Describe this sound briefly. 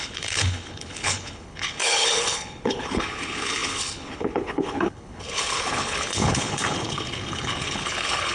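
Clinks and knocks of kitchenware.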